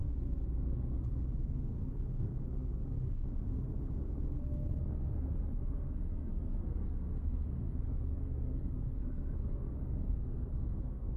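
Car driving: a loud, steady low rumble of engine and road noise picked up inside the vehicle by a dash-cam microphone.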